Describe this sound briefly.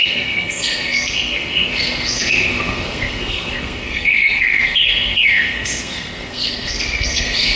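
Small birds chirping and singing outdoors: quick, high repeated notes coming in busy bursts.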